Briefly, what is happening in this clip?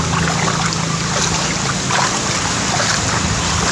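Floodwater sloshing and splashing as someone wades through a flooded street, with many small irregular splashes over a steady wash of water, and a low rumble of wind on the microphone.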